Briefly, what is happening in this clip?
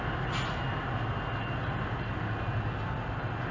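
ÖBB class 4124 Bombardier Talent electric multiple unit running at speed, heard from the driver's cab: a steady rumble of wheels on rail with a low traction hum.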